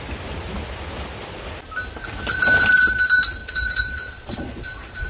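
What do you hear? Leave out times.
Steady rain hiss.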